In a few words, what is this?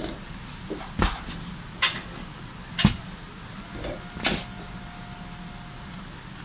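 knocks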